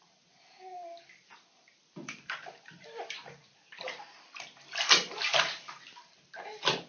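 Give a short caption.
Shallow bathwater splashing and sloshing in a tub as a baby paddles and slaps the surface with its hands; the splashes come irregularly.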